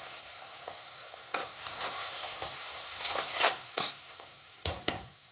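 Shallots, garlic and dried red chillies sizzling in a kadai as a slotted steel spatula stirs and scrapes through them. Two sharp knocks come close together near the end.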